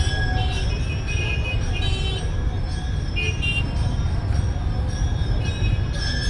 Bangalore, BVK Lyengar Rd, near a temple
India, Karnataka, Bangalore, street, temple
Karnataka, India, 14 November 2009